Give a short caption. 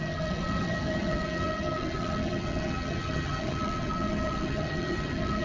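Jet aircraft noise on an airport apron: a steady high whine over a low rumble.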